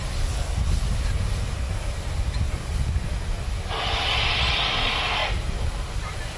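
Steam hissing from the front end of the standing A1 Pacific steam locomotive 60163 Tornado, a loud burst about three and a half seconds in that lasts about a second and a half and then cuts off, over a steady low rumble.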